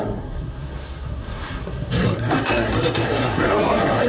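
Schindler elevator doors sliding open about two seconds in, with a quick run of clicks and rattles from the door mechanism, and the surrounding noise rising as the doors part. A single click sounds at the very start.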